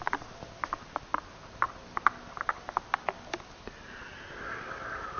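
A teaspoon stirring coffee in a mug, a string of light, irregular clinks against the cup. About three and a half seconds in, a sip of hot coffee with a soft slurp.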